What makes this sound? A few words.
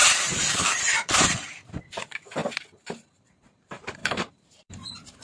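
angle grinder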